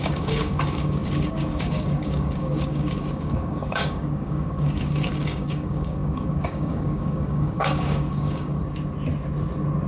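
Thin plastic ice candy bags rustling and crinkling as they are pulled apart and opened by hand, with a sharp click about four seconds in and a smaller one near eight seconds. A low steady hum runs underneath.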